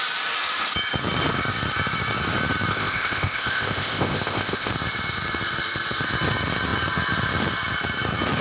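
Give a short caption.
Handheld electric grinder working on marble.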